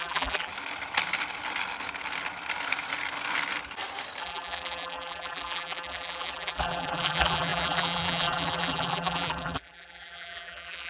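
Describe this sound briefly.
Plastic toy ambulance pushed by hand along a rough concrete wall top, its wheels and drive gearing rattling and whirring. The noise comes in several takes that start and stop abruptly.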